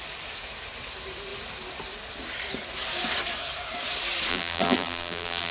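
Onion-and-tomato masala sizzling in oil in a metal pot as a little water goes in, stirred with a wooden spatula. The hiss grows louder from about two and a half seconds in, and the spatula clicks against the pot a few times near the end.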